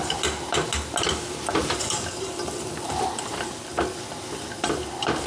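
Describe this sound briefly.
Wooden spatula stirring almonds and hazelnuts through melting sugar in a stainless steel saucepan: frequent irregular clicks and scrapes of nuts and spatula against the pan over a steady sizzle as the sugar coating is re-melted into caramel.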